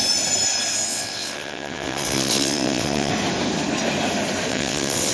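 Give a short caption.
Freight train cars rolling past at a grade crossing, a loud steady rumble and clatter of tank cars and flatcars that swells and dips as they go by. A thin, high wheel squeal runs through much of it.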